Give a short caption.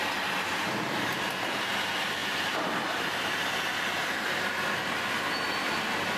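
Vacuum feeder (vacuum loader) of a packing machine running: the suction motor gives a loud, steady rushing whir.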